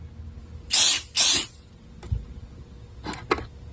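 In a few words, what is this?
hiss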